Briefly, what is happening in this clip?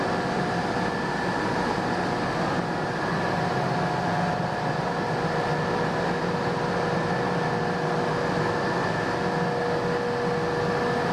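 Mazak M5 CNC lathe running with its spindle turning the chuck: a steady machine hum carrying several steady whining tones.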